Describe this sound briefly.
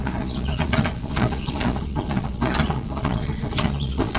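Front stabilizer jack of an Aliner camper being cranked down with a bent-rod hand crank: a continuous, uneven run of metallic clicks and rattles from the jack's screw and the turning crank.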